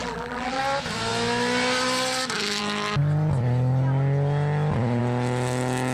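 Rally car engine accelerating hard and close, its pitch climbing and dropping back with each of about four quick upshifts.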